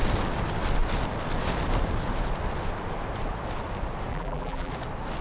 Lithuania, Utena, plastic in wind
some plastic package partly frozen in snow
Utenos apskritis, Lietuva, European Union, 16 March